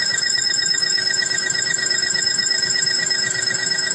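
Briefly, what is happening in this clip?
Metal lathe turning and facing a thin metal disc held between the chuck and a tailstock centre. It gives a steady, high-pitched ringing whine made of several held tones that flutter slightly, with no break.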